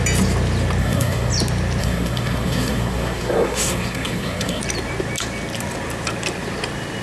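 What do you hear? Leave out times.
Eating sounds: chewing spicy braised prawns and chicken feet, with many small clicks and lip smacks.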